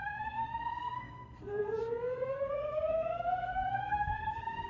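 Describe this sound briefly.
Building fire alarm evacuation system sounding a slow whoop.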